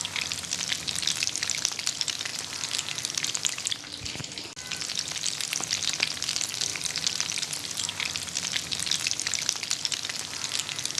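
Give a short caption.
Breaded chicken nuggets shallow-frying in medium-hot oil in a pan: a dense, steady sizzle and crackle of bubbling oil.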